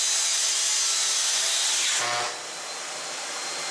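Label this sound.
track saw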